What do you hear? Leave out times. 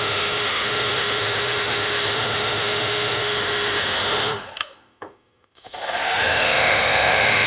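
Milwaukee Fuel electric die grinder with a green Scotch-Brite wheel, running steadily as it polishes a metal hand-control knob.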